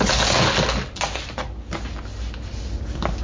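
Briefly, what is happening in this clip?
Tissue paper and a paper gift bag rustling and crinkling as they are handled and packed.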